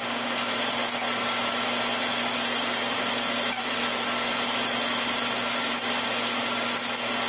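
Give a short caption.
Flex-shaft rotary tool spinning a thin abrasive cut-off wheel that grinds into a hardened steel pin turning in a lathe. It gives a steady whine over a continuous grinding hiss, with a low hum underneath.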